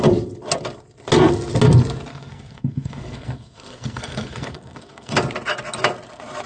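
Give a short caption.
Irregular metallic clicks, scrapes and small knocks of a quarter-inch nut driver working screws against the sheet-metal inside a gas furnace.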